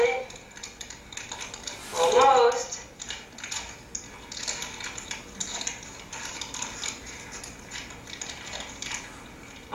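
Crinkling and crackling of a plastic fruit-strip wrapper as a toddler works at opening it: a long string of small, irregular clicks, heard through room speakers as a video plays. A voice breaks in briefly at the start and again about two and a half seconds in.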